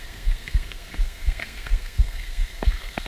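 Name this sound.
boat hull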